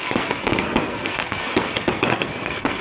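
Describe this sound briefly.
Fireworks display.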